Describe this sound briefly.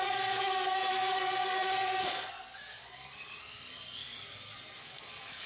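Start-up of a captured tank's diesel engine.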